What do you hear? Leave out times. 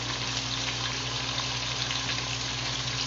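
Chicken and gravy in butter frying in a pot over a low-to-medium gas flame, a steady, even sizzle.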